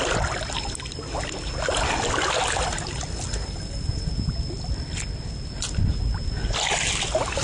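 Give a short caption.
Legs wading through shallow muddy water.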